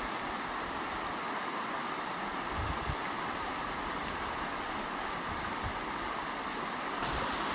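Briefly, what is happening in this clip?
Rushing water of a fast, shallow mountain river running over stones: a steady, even rush.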